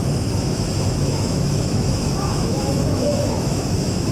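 Steady high-pitched insect chorus, crickets or similar, with faint scattered chirps or distant voices underneath.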